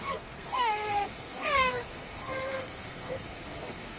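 Young infant's high-pitched squeals and whines: four or five short calls, the loudest about halfway through sliding down in pitch.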